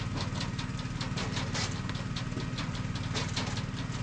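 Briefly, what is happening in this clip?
Split firewood dropping off a conveyor onto a woodpile, the pieces clattering and knocking together at irregular moments, a dozen or so times, over the steady hum of the splitter's engine.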